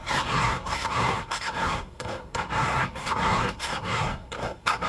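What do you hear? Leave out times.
Round chainsaw file rasping across the cutters of a skip-tooth saw chain in steady, repeated strokes: a quick touch-up sharpening of teeth dulled from cutting near rocks.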